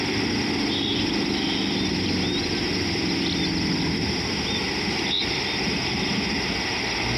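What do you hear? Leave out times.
Steady hiss of open bush ambience.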